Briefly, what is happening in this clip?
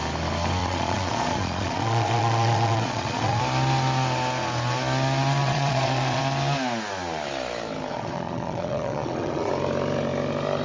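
Gasoline chainsaw carving into a wooden log in two bursts.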